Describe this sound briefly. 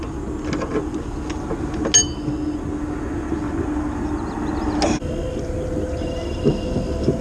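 Boat launch handling sounds: sharp metal clicks and knocks from unhooking a jon boat from its trailer winch, over the low running of a vehicle at the ramp.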